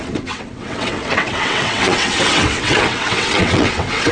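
Bassinet parts and packaging being handled as they come out of the box: rustling with several light knocks scattered through.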